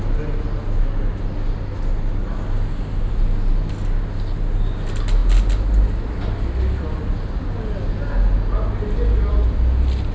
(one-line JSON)
{"title": "Poznan, new bus depot - waiting room", "date": "2014-12-24 15:31:00", "description": "(binaural) waiting room of the new main bus depot in Poznan, located on the ground floor of a big shopping centre. people purchasing tickets for their joruneys. ticket sales person talking to them through a speaker. shopping center sounds coming from afar.", "latitude": "52.40", "longitude": "16.91", "altitude": "76", "timezone": "Europe/Warsaw"}